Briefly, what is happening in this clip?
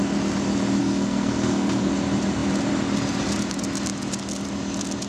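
Small engine of a motorised portable snow blower running steadily at one speed.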